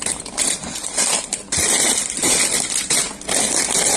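Wrapped snack packets crinkling and rustling in the hands as they are sorted.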